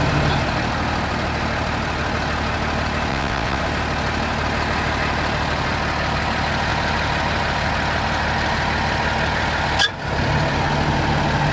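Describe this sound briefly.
Rear-mounted diesel engine of a Tiffin motorhome idling steadily, heard up close at the open engine compartment.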